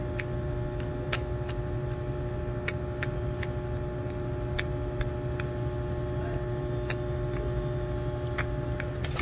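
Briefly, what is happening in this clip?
Oil crackling and popping in the grill pan of an electric mini hot pot cooker as it heats, scattered sharp ticks over a steady low hum.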